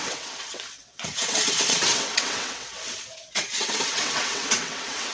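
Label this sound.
leaf raking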